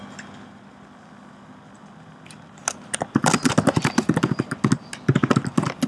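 Computer keyboard typing: after a few seconds of quiet room tone, a quick, irregular run of key clicks starts about halfway through and goes on to the end.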